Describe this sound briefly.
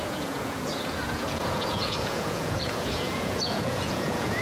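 Small birds chirping repeatedly.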